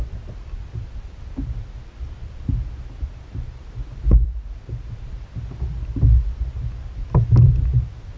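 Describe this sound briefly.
Choppy water slapping against the hull of a fishing kayak: irregular low thumps.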